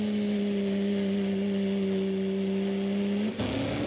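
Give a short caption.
Diesel pickup trucks in a sled pull, each engine held at high, nearly steady revs under full load.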